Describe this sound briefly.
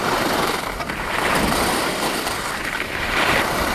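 Skis carving a groomed piste.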